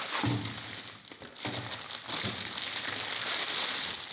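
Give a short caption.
A clear plastic bag and its packaging crinkling and rustling in the hands as a boxed corset is unpacked, in irregular scratchy surges.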